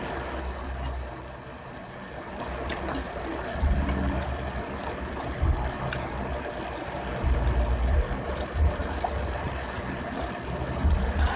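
A person eating ramen noodles: slurping and chewing, with a few light clicks of a fork and spoon against the bowl, over a low rumble that comes and goes.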